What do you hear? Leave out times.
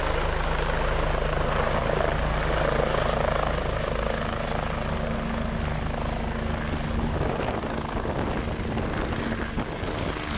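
Eurocopter EC145 rescue helicopter running on the ground with its rotor turning. The rotor and turbine noise is loud and steady.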